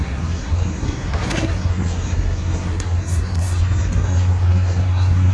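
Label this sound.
motor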